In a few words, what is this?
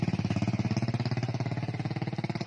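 engine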